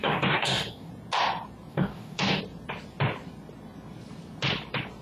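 Chalk writing on a blackboard: a rapid series of short taps and scrapes as each letter is stroked out, with a pause of about a second partway through before the strokes resume.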